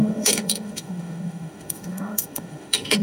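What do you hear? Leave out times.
Metal spoons clinking and scraping against glass as ice cream is scooped from a glass bowl and pushed off into a tall glass.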